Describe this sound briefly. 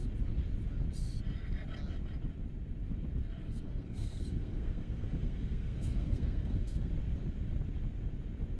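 Loud, steady wind buffeting the camera's microphone as airflow rushes past during a tandem paraglider flight, a continuous low rumble.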